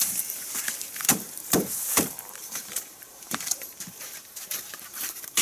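A few sharp wooden knocks and clunks from loose floor planks being stepped on and shifted. Near the end a power screwdriver starts up again.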